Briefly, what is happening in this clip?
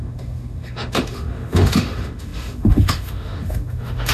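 Several separate knocks and thumps over a steady low hum.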